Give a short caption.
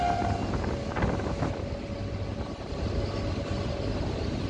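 Electric locomotive's horn heard from inside the cab.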